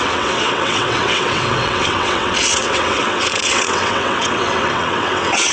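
Steady background hiss with a few brief noises: two soft ones a second apart near the middle and a louder, sharper one about five and a half seconds in.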